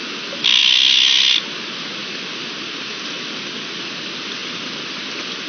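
One harsh, rasping call from an azure-winged magpie, lasting about a second, near the start, over a steady outdoor hiss.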